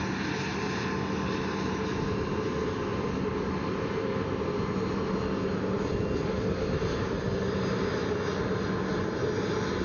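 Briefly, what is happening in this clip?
Twin turbofan engines of a Bombardier Challenger 600-series business jet running, a steady whine over a rumble.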